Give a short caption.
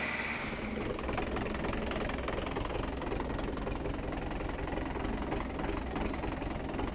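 Belarus tractor's diesel engine running steadily.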